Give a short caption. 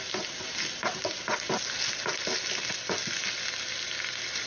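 Garlic and onion frying in a miniature aluminium wok, a steady high sizzle with many small clicks and scrapes of the spoon and wooden spatula stirring against the pan.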